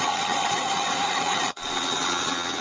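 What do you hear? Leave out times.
Electric mixer motor running steadily as it beats cookie dough in a bowl.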